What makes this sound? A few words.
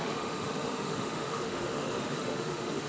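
brazing torch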